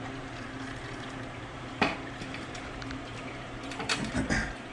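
Automatic transmission fluid dripping and trickling from a 4L60E transmission into its metal oil pan, with a sharp clank of the pan about two seconds in and a few knocks and rattles of it being handled near the end.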